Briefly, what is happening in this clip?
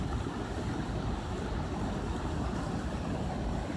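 Water rushing over rock at the lip of a small waterfall, a steady loud rush with a deep rumble beneath it.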